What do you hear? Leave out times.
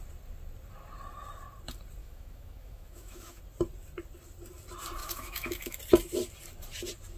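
Leather being hand-stitched: thread drawn through punched holes in the leather with short, faint rasps, and needles and leather handled with scattered small ticks.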